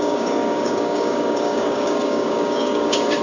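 Someone eating a saucy chicken wing: faint wet mouth clicks and smacks, a few near the start and again about three seconds in, over a steady background hum.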